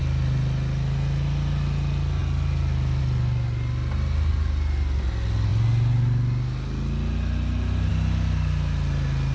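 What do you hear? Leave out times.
Polaris quad ATV engine running under way off-road, its pitch rising and falling again and again as the throttle is opened and eased over the rough ground.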